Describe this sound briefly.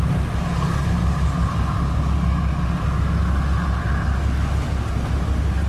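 A tugboat running fast close by: the steady low rumble of its diesel engines mixed with the rush of its bow wave and wake.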